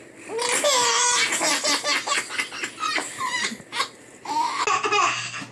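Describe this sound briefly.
Babies laughing in short repeated bursts.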